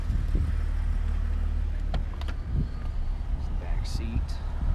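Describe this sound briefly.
Jeep Cherokee XJ's 4.0 PowerTech inline-six idling with a steady low rumble.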